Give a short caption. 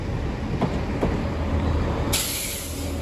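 A Class 166 Turbo diesel multiple unit standing at the platform with its engines running, a steady low diesel rumble.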